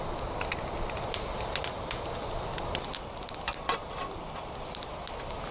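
Wood campfire crackling with an egg frying in oil beside it: irregular sharp pops and snaps over a low steady hiss.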